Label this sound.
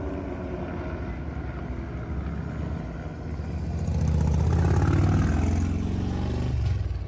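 aircraft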